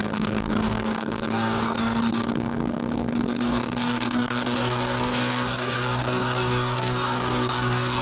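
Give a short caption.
Motorcycle engine running at a steady cruising speed on a motorway, a constant engine note under loud rushing wind noise on the microphone.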